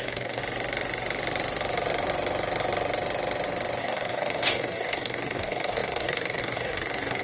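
A steady mechanical whirring with fast, even clicking and a thin high whine, and one sharp click about four seconds in.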